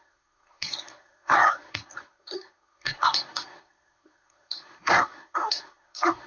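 Raw chicken drumsticks being pressed and kneaded by hand in a thick yogurt-and-cornflour marinade: an irregular run of short wet squishes and a few sharp clicks.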